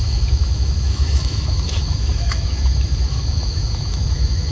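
A steady, high-pitched insect chorus in two close bands over a low rumble, with a few faint clicks; the chorus cuts off just before the end.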